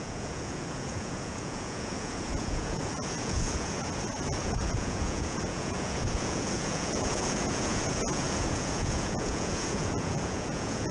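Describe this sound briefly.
Whitewater rapids rushing around a kayak, growing steadily louder as the boat runs into the rapid. Occasional sharper splashes and low buffeting thuds on the microphone stand out above the rush.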